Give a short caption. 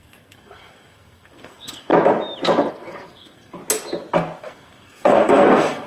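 Steel tractor hitch parts clanking: a pin and the three-point top link handled, carried and set down on a plywood rolling cart among loose tools. There are several separate knocks.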